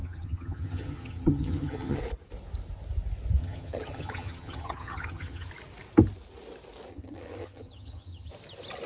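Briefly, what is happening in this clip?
Canoe paddling on calm water: soft swishes and drips of paddle strokes, with several sharp knocks of the paddle striking the canoe's side.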